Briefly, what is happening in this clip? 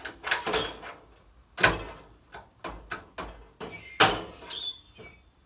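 Steel drawers of a US General rolling tool cart slid open and shut on their ball-bearing slides: a run of sharp metal clunks and rattles.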